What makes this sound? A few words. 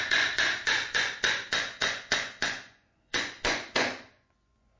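wood knocking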